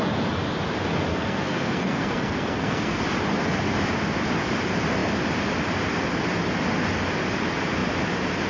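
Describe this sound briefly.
Ocean surf breaking and washing ashore: a steady, continuous rush of water.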